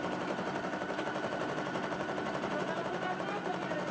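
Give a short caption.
Singer electric sewing machine running fast as it stitches face-mask fabric, the needle going up and down in a quick steady rhythm.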